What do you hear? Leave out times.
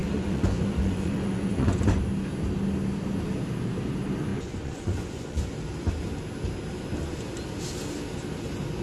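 New York City subway train heard from inside the car on the elevated line.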